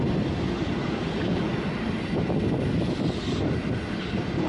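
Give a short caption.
CRRC CKD8G diesel-electric locomotive running as it passes.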